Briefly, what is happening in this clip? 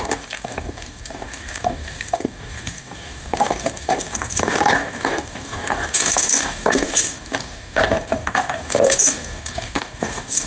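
A dog gnawing a raw marrow bone: teeth scraping and clicking on the bone in irregular bouts.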